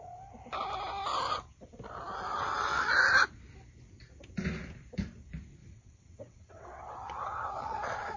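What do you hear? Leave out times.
Chickens giving a series of loud, drawn-out calls.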